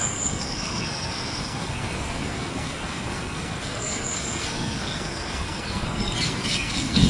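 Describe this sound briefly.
Forest ambience: several birds chirping and calling in short high notes.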